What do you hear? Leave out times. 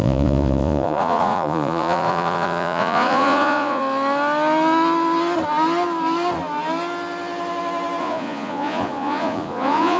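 Off-road mini buggy's engine revving hard, its pitch swinging up and down over and over.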